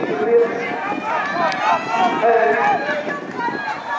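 Voices of several people talking and calling over one another. There is a single short click partway through.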